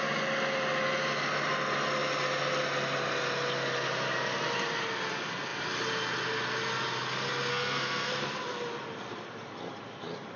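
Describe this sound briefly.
Terex TS-14B twin-engine scraper's two-stroke Detroit Diesel 4-71 engines running hard as it passes close by.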